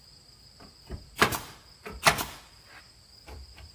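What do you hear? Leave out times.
Pneumatic nailer firing nails into wooden board siding.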